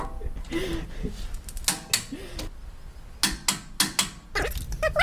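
Click-type torque wrench set to 115 Nm, clicking on the front wheel hub bolts as they reach torque: several sharp metallic clicks in small clusters.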